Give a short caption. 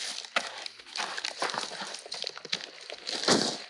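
Steel snow chains clinking and rattling as they are picked up and carried, over rustling and footsteps on packed snow.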